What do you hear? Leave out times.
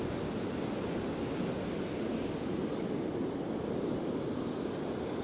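Steady low rumble of rough surf breaking on the beach, muffled and mixed with wind on a body-mounted action camera's microphone.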